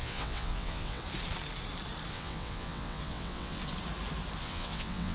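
Meat skewers sizzling over charcoal, with faint scattered crackles, over a steady low hum.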